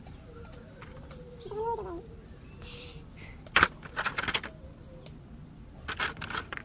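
Crinkling of a clear plastic packaging bag and small clicks from handling a microphone's accessories, in two short bouts in the second half. A brief rising-and-falling call sounds in the background about two seconds in.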